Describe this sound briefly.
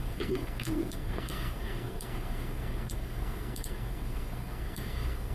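Computer mouse and keyboard clicks, scattered and irregular, as names are selected and copied into a list on screen, over a faint steady low hum.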